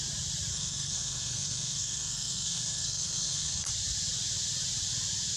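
Steady high-pitched insect buzzing with a low background rumble, and one sharp click about three and a half seconds in.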